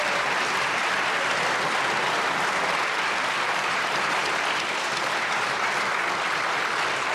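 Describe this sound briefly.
Sustained applause from a chamber full of members of parliament clapping, steady and unbroken.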